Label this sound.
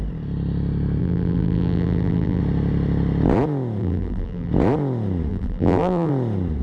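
motorcycle exhaust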